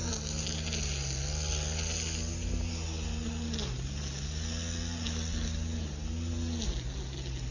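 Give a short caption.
Gas string trimmer's small two-stroke engine running, its pitch rising and falling as the throttle is worked.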